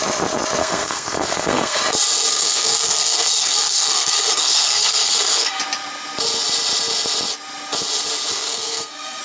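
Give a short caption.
Wire-feed welder arc crackling steadily as it runs beads joining steel brace plates to a truck frame rail, stopping briefly several times between welds.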